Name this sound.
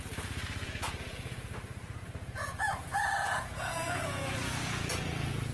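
rooster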